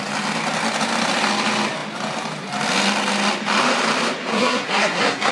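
Monster truck engine running, a loud steady drone that rises and falls a little in level.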